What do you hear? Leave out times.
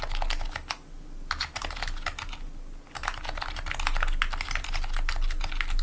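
Continuous typing on a Matrix ME custom keyboard fitted with an EC kit: electro-capacitive, Topre-style switches with 45 g BKE tactile domes under lubed sliders, an FR4 plate and a foam-damped case. The keystrokes come in a dense, uneven stream with a few brief pauses.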